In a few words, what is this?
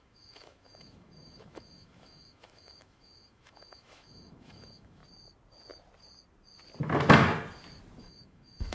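cricket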